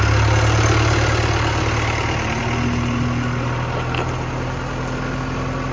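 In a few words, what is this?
diesel engine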